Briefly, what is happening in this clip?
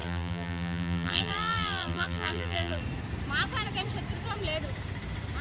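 A woman speaking in Telugu, over a steady low background rumble.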